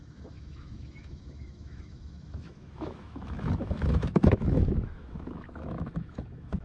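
Knocks and rustling of hands and gear against a plastic kayak, loudest in a cluster of sharp knocks about three to five seconds in, over a low rumble of wind on the microphone.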